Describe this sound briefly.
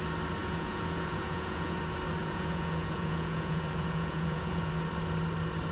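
Metal lathe running with a steady gear whine and hum while facing a steel plate held in a four-jaw chuck.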